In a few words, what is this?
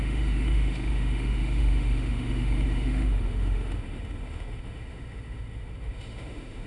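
ATV engine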